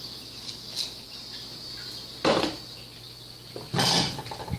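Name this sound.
dishes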